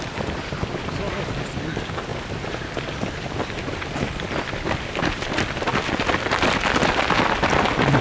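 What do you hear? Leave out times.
Running footsteps of a group of runners on a gravel track, many overlapping crunching strides.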